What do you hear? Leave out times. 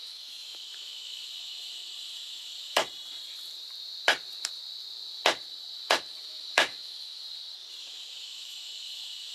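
Heavy knife chopping raw pork on a wooden log chopping block.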